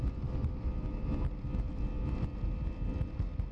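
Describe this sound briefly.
Airbus A320 cabin noise while taxiing: the engines' steady hum at taxi power over a low rumble from the wheels.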